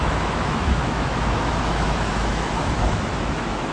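Steady rush of a trout stream's flowing water, with low wind buffeting on the microphone for the first three seconds or so.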